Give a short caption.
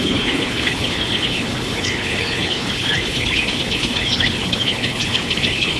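A chorus of many birds chirping and twittering continuously.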